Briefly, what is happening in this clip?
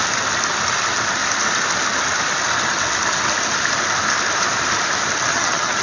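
Fast-flowing canal water rushing steadily, an even hiss with no breaks.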